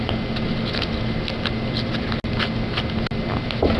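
Small scattered clicks and rubbing of an instrument-cable jack being handled as its cap is screwed back onto the cable, over a faint steady hum.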